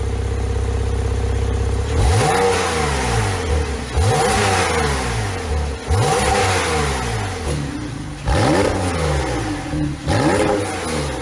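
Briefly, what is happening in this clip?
2017 Porsche 911 (991) Carrera 4 GTS's twin-turbo flat-six idling.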